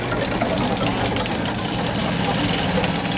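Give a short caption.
Big-wheel lathe running: a steady mechanical rumble from the large wooden drive wheel and rope belt turning the lathe, with light knocking.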